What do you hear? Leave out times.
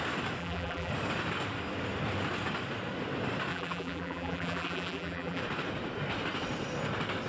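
Double-stack intermodal freight train's well cars rolling past.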